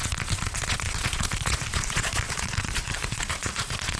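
Fingers handling and fiddling with a small leather pouch: a faint, dense run of tiny irregular clicks and scratches.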